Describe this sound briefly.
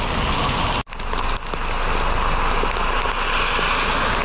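Heavy rain and hail pelting the ground in a thunderstorm, with wind noise on the microphone.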